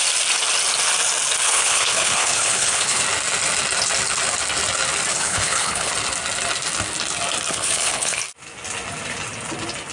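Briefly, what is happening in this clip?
Batter-coated dough pieces going into hot oil in a kadai.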